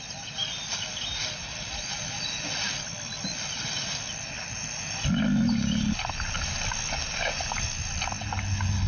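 Lion giving one short, low growl about a second long, some five seconds in, over a steady high buzz of insects.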